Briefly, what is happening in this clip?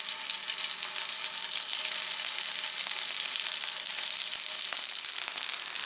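Courgette slices frying in hot rapeseed oil. A sizzle starts suddenly as the first slice goes into the pan.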